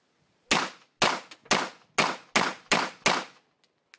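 Fort-12G 9 mm P.A.K. gas pistol fired seven times in quick succession, about two shots a second, each shot a sharp report with a short ring-out. The pistol cycles and fires every round without a misfire.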